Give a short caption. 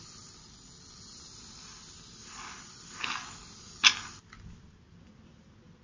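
Aerosol foam can spraying foam onto slime.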